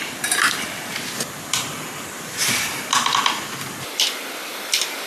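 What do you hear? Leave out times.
Gamakay LK67 mechanical keyboard: a few scattered single key clicks.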